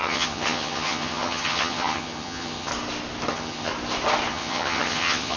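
Scattered light clicks and scuffs of a puppy's claws and feet scrabbling on a vinyl floor as it tugs a bite rag, over a faint steady hum.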